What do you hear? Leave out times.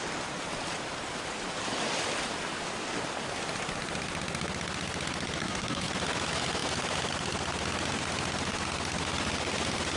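Waves washing on a shore, a steady hiss of surf.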